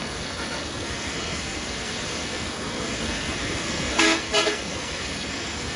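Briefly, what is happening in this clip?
Flood-swollen river water surging through an open barrage sluice gate, a steady rushing roar of high, fast flow.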